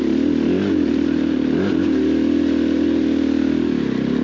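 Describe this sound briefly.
KTM 500 EXC dirt bike's single-cylinder four-stroke engine running at low to moderate revs under way. Its pitch rises and falls with the throttle, easing off and picking up again several times.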